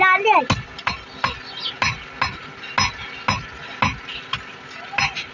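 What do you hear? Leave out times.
Hand hammer striking a red-hot steel strip held in tongs on a small steel anvil stake while forging a hook.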